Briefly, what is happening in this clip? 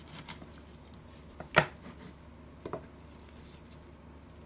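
Kitchen knife slicing through tomatoes on a wooden cutting board: faint cutting and rubbing.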